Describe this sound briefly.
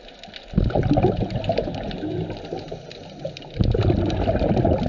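Scuba diver's regulator heard underwater.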